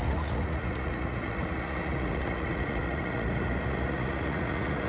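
Piston engines of WWII Curtiss fighters (P-40 Warhawks and P-36 Hawks) running with a steady drone, with wind rumbling on the microphone.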